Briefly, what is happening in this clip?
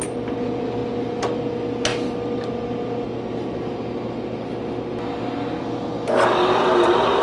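Short metal clicks and taps as flat bar stock is set and clamped in a metal-cutting band saw's vise.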